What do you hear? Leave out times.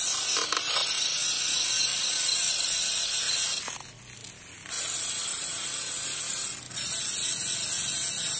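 RC crawler truck's small electric motor and gearbox whining in several runs, stopping and starting as it is driven over soil.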